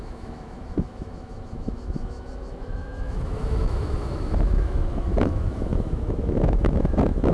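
Wind buffeting the microphone of a Zero FX electric motorcycle in motion, over a faint whine from its electric drive that rises in pitch during the first few seconds. The wind grows louder toward the end, with scattered knocks.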